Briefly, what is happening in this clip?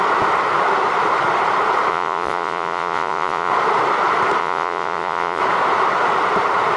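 Steady rushing of a creek's flowing current, an even hiss without a break.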